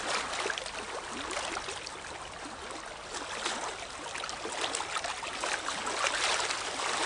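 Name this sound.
water lapping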